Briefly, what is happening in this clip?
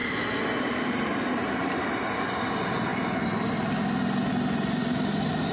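Whole fish deep-frying in a wide, shallow pan of hot oil.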